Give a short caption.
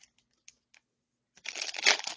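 Foil wrapper of a Bowman baseball card pack crinkling and tearing open by hand, in two bursts of crackling with a short pause between them.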